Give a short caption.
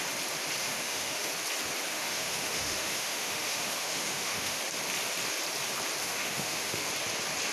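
Steady rain falling on a wet concrete lane and the surrounding buildings, an even, unbroken hiss.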